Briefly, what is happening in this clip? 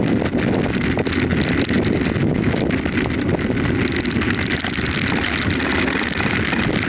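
Steady rumble of a bicycle rolling slowly over rough, patched asphalt, with wind on the microphone and many small rattles and bumps.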